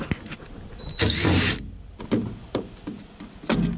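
Cordless driver backing out the screws of a reflector on a school bus's steel side: a loud half-second run of the motor about a second in with a rising whine, among light clicks and clatter, and a thump near the end.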